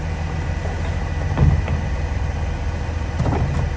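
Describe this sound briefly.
Rear-loader garbage truck idling steadily while trash carts are emptied into its hopper, with scattered knocks and bangs of carts and bags.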